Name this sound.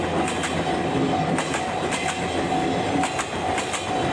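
train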